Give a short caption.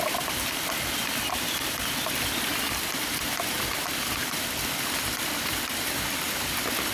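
Steady rain pattering, with many scattered sharp drop hits.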